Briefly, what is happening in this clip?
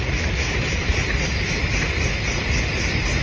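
Steady chorus of night insects chirping: a continuous, fast, even trill that never breaks.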